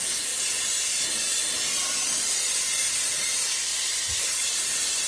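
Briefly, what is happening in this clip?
Wet sandblasting: a pressure washer's sand-blasting nozzle spraying a steady, hissing jet of water and sand against a rusty steel frame and rear differential to strip it to bare metal.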